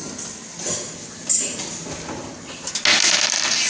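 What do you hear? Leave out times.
Metal clicks and scrapes as the sheet-metal side panel and screws of a desktop computer case are worked loose by hand. A few single sharp clicks come first.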